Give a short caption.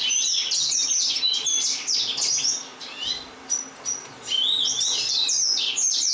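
Gouldian finches chirping: many short, high calls overlapping in quick succession.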